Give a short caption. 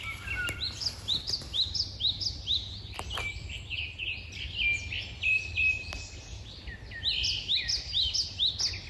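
Songbirds singing.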